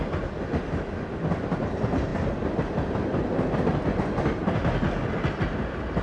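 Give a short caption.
A steady low rumble like a train running.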